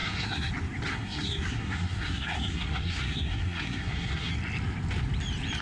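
Ducks quacking and calling, mixed with short, high chirps from small birds, over a steady low rumble.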